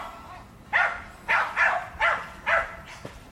二叭子植物園, Xindian Dist. - Dogs barking
Dogs barking, the stream
Zoom H4n + Rode NT4